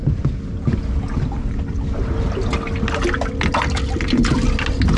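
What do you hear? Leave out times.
Small-boat water sounds: water trickling and splashing at the side of the hull, with scattered small clicks and knocks.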